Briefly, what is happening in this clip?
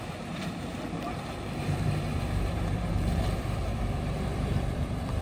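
Motorboat engines running as boats pass, a low drone that swells and fades several times, over the wash of water and wind on the microphone.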